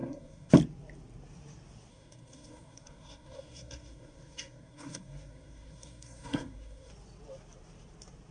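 Handling noises as a cement-smeared plastic bucket and a plastic bin bag are moved about: one sharp knock about half a second in, a smaller knock later, and scattered light clicks and rustles.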